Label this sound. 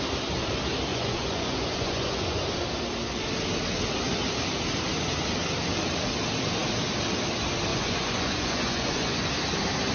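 waterfall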